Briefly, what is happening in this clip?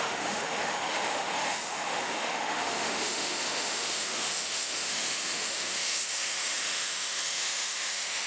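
A Class 221 Super Voyager diesel train rushes past at speed alongside a rail head treatment train worked by Class 66 diesel locomotives, whose water jets hiss onto the rails.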